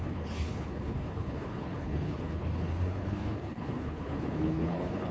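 Car engine accelerating in the distance over a low steady rumble, its note rising from about three and a half seconds in and climbing through a gear change near the end. A brief faint hiss about half a second in.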